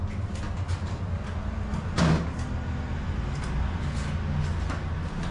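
A storage cabinet in a garage shutting with one loud bang about two seconds in, amid light footsteps in flip-flops.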